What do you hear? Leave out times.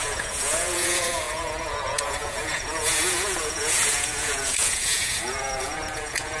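Small scissors snipping the main shoots of watermelon seedlings.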